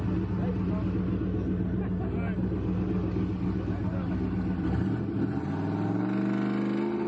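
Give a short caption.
Street-race car's V8 idling loudly and steadily.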